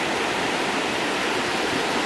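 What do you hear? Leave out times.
Ocean surf breaking and washing toward the shore: a steady, unbroken rush of water.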